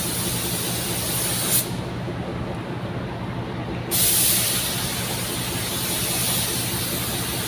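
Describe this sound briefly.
Gravity-feed spray gun hissing steadily as compressed air atomises pearl coat onto a car's bonnet and bumper.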